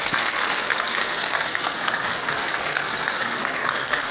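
Audience applauding, a dense patter of many hands clapping that thins slightly near the end.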